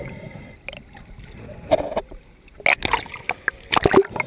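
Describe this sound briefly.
Seawater splashing and sloshing against a waterproof camera as it bobs at the surface and dips under, in several loud bursts.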